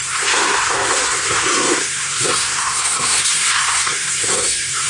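Chalkboard duster rubbing across a blackboard in repeated strokes, erasing chalk writing.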